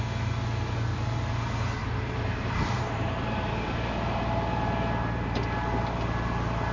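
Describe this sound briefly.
A Peterbilt 337 tow truck's diesel engine runs steadily at idle.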